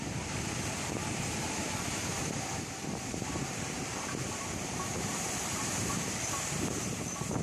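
Wind buffeting the microphone over waves washing up the beach, a steady dense noise, while a steam locomotive and its coaches run past behind the beach.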